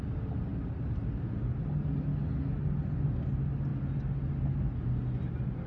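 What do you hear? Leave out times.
Car driving at speed, heard from inside the cabin: a steady low rumble of engine and road noise with a low hum that shifts slightly in pitch.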